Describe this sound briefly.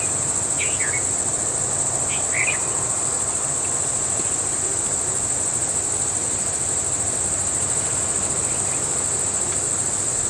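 Steady high-pitched drone of insects.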